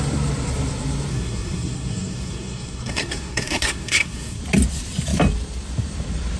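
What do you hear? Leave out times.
Street traffic: a truck's engine running low at the junction and cars going by.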